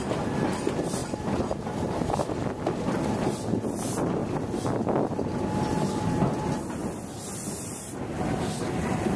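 Carriage of a steam-hauled heritage train running on the rails, heard from on board: a steady rumble with rail clicks, two short bursts of hiss about four and eight seconds in, and a faint thin squeal.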